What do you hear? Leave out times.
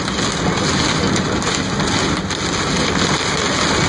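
Heavy rain pelting a car's roof and windshield, heard from inside the cabin: a dense, steady patter, with a low hum of the moving car underneath at times.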